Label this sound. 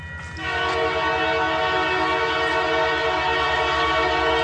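train horn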